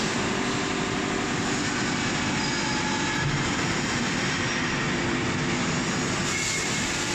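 Steady, even whir and hum of a hydraulic die-cutting press running, with a short low thump a little before the middle.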